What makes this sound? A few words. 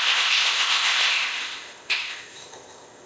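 cocktail shaker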